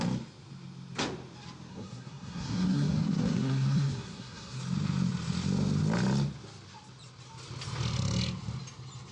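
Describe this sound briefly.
Dump truck's diesel engine revved in a string of short, sharp bursts.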